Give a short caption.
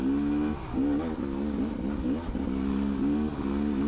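Rieju MR 300 Pro's 300 cc two-stroke single-cylinder engine revving up and down over and over as the dirt bike is ridden.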